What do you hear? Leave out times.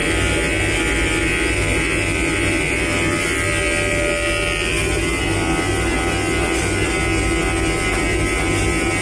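Electric hair clippers running steadily as they cut hair at the back of the head and neck.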